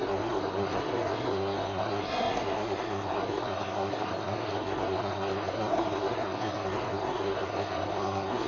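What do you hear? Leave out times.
Steady, loud mechanical drone with a constant hum and a held tone, unchanging throughout.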